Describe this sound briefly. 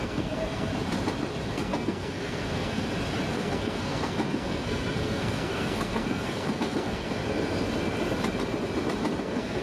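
CSX freight train's cars rolling past, steel wheels clattering steadily over the rail joints over a continuous rumble. Faint high squealing tones from the wheels run through it.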